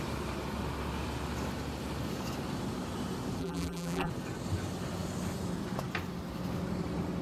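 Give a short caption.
Matador ME210LC-1 excavator's diesel engine running steadily under hydraulic load while it digs, with a few sharp knocks as the bucket strikes the soil and the old sewer pipe.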